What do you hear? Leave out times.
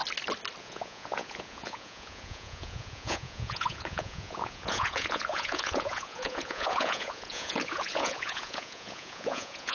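A pit bull's paws and muzzle splashing in shallow water in a plastic kiddie pool as it noses along the bottom for berries, with many short irregular splashes and sloshes.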